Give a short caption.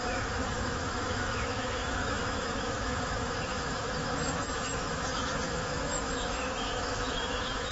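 A swarm of honeybees buzzing in the air around its cluster: a faint, steady hum of many wings, the sound of a colony that has just swarmed.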